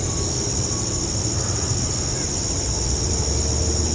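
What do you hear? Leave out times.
Steady high-pitched chorus of late-summer insects.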